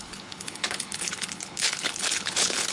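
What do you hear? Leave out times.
Thin clear plastic bag crinkling as a battery charger is unwrapped from it.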